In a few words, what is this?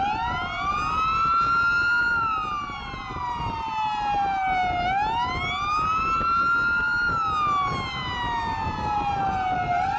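police siren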